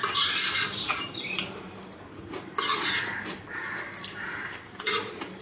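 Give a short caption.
A metal fork scraping and clinking against a plastic plate as the last noodles are scooped up, many short clicks and scrapes at irregular intervals, with chewing between them.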